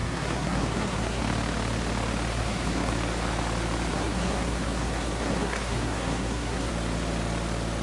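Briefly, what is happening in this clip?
Viking 130 aircraft engine, a Honda-based four-cylinder, running steadily on the ground with its propeller turning.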